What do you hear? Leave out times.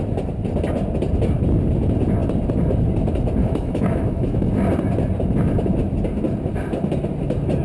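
Model train running along garden track, heard from on board: a loud, steady rumble of wheels and drive on the rails with scattered clicks at the rail joints.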